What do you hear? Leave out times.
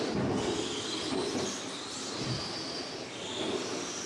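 Several electric 1/10-scale RC race cars (Slash Street Stock class) running laps on a dirt oval, their motors whining up and down in pitch as they speed up and slow through the turns. A few sharp knocks cut through.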